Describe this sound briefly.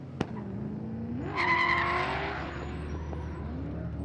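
BMW M62B44 4.4-litre V8 drift car revving hard.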